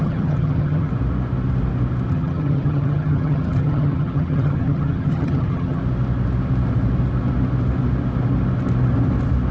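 Steady engine and road rumble heard inside a moving car's cabin.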